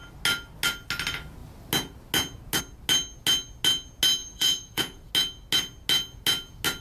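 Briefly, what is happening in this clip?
Blacksmith's hammer striking red-hot steel on an anvil.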